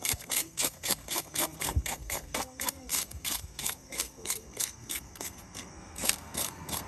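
Knife blade scraping the scales off a whole tilapia on a wooden chopping stump, in quick repeated strokes about three or four a second. Near the end a rushing noise swells and grows louder.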